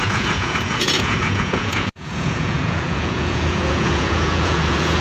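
Steady engine hum over outdoor street noise, with a brief cut-out about two seconds in.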